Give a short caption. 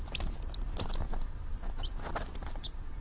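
Baby chick peeping.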